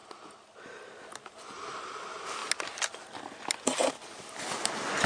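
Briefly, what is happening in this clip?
A dog chewing and gnawing on a sneaker, with scattered small clicks and rustles of the shoe against the carpet and cloth.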